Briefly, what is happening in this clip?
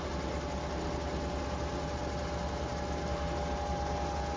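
Landis universal cylindrical grinder running under hydraulic power, a steady low hum with a steady whine from its wheel spindle and hydraulic drive.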